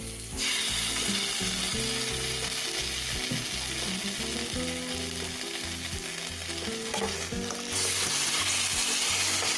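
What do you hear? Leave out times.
Mutton pieces in onion-and-spice masala sizzling in oil in a nonstick kadai while a metal spatula stirs them, with occasional scrapes against the pan. This is the dry slow-frying (kosha) stage, with no water added yet.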